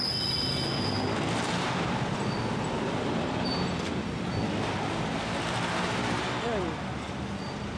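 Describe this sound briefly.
Busy city road traffic: engines and tyres of passing jeepneys, tricycles and other vehicles, with faint voices in the background.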